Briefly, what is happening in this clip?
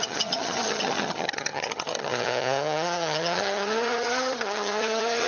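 Rally car engines revving hard, pitch climbing and dropping again and again as they shift through the gears.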